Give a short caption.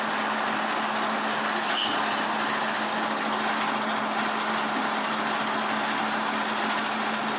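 Hay-unloading machinery running steadily, an even rushing noise over a constant low hum. A few short sharp knocks break through.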